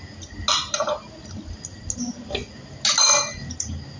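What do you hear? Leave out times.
Tableside eating sounds: a spoon clinking against a glass bowl and a balut duck egg being tapped and its shell peeled. They come as scattered clicks and taps.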